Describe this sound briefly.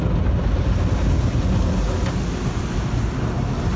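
Automatic tunnel car wash heard from inside the car: a loud, steady rush of water and machinery.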